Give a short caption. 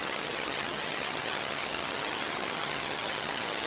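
Heavy rain pouring steadily onto paved ground: a dense, even hiss with no breaks.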